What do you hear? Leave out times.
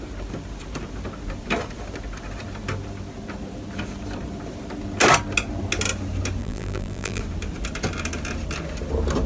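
Scattered clicks and knocks of a Samsung ML-1660 laser printer's plastic housing and metal frame being handled.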